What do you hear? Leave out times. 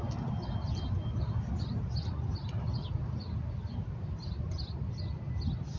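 Small birds chirping in quick, repeated high notes over a steady low rumble of city traffic.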